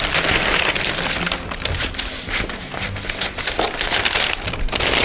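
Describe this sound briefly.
Scissors snipping through thin pattern paper, the loose sheet crinkling and rustling as it is turned and cut along a curve.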